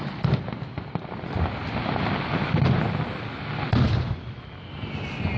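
Fireworks display: a series of shell bursts going off over a steady crackle, the loudest burst about four seconds in, with a falling whistle near the end.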